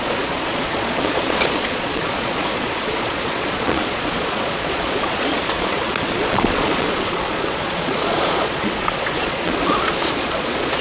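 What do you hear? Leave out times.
Steady rushing background, like a stream in a wooded gorge.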